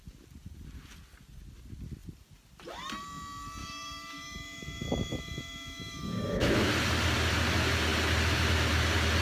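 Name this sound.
forklift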